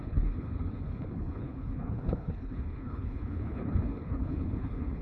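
Motorcycle riding along a city street: steady engine drone mixed with low wind rumble on the helmet microphone, with one brief click a little over two seconds in.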